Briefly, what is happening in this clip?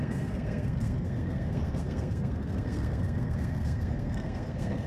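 Wind rushing and buffeting over a handlebar-mounted camera's microphone on a road bike moving at speed, loud and steady.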